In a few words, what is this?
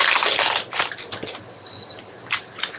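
card wrapper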